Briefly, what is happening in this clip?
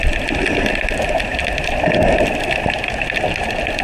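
Underwater sea ambience heard through an action camera's waterproof housing: a steady muffled hiss with constant crackling clicks, and a few short low sounds now and then.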